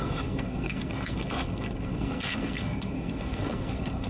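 Close-up eating sounds: biting and chewing into a quesadilla and fries, with scattered small crunches and clicks, and plastic forks scraping foam takeout containers. A sharp click comes just over a second in and a short rustling burst about halfway through.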